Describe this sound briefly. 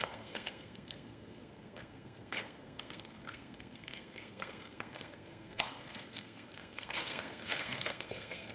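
Craft pieces being handled: small mosaic pieces picked up and pressed onto a cut-out butterfly, making rustling with irregular light clicks and taps.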